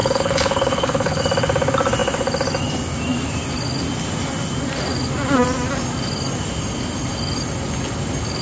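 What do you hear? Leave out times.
Buff-necked woodpecker drumming.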